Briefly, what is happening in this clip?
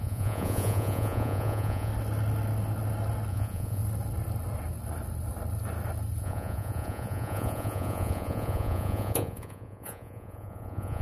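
Brazing torch flame running steadily, with a low rumble and hiss, as a copper refrigerant line is brazed onto a compressor stub.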